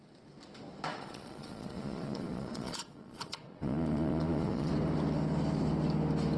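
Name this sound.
air rifle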